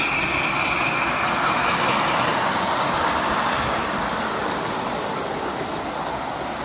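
A passenger-hauling miniature steam locomotive and its riding cars running past on raised track: a steady rushing, rumbling train noise, loudest a second or two in and slowly fading as the train moves away. A steady high-pitched tone fades out about two seconds in.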